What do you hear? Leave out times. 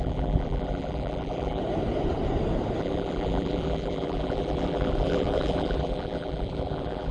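Wind rushing over the microphone, mixed with the wash of surf breaking over a rock ledge.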